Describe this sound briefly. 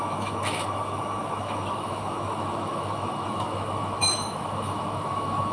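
Steady hum and rush of running machinery, with a few sharp metal clinks and knocks from hand work on a metal part of a dry-cleaning machine.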